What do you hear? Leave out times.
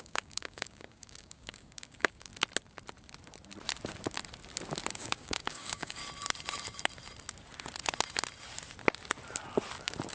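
Wood campfire crackling, with frequent irregular sharp pops.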